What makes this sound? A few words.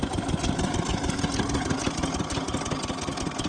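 diesel engine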